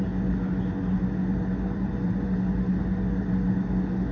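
A steady low mechanical hum with one strong, even tone.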